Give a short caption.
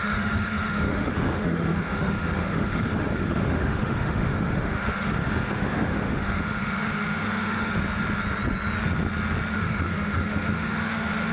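SK450KK2 quadcopter's electric motors and propellers humming steadily, heard up close from the camera on board, with patches of rushing air now and then.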